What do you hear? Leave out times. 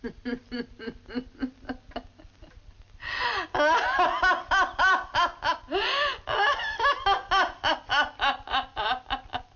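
A woman laughing, long and loud, in rapid pulses of "ha-ha-ha".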